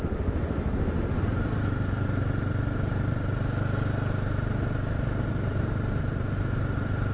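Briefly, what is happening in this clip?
Motorcycle engine running steadily while riding at cruising speed.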